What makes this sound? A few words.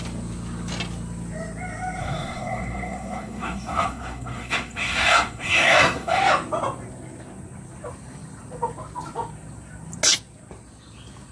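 chicken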